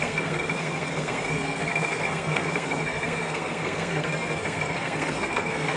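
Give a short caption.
Metal lathe running and cutting a thread along a metal bar held in a four-jaw chuck, with a steady hum and a steady high whine.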